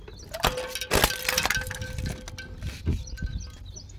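Small plastic toy drums cracking and snapping under a rolling car tyre: a quick run of sharp cracks starting about half a second in, loudest around a second in, then a few more snaps near the end.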